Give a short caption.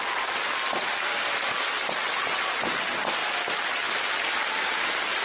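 Large concert-hall audience applauding: a dense, even patter of many hands clapping.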